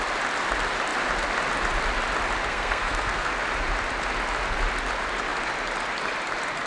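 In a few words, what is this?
applause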